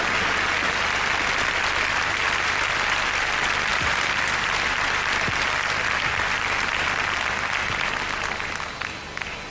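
Audience applauding, the sound dying away over the last two seconds to a few final claps.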